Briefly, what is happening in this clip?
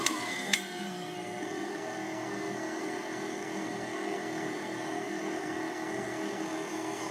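KitchenAid Artisan stand mixer with its wire whip beating egg whites.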